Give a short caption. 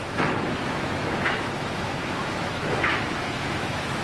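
Outdoor harbour background: steady wind noise on the microphone over a low, even rumble.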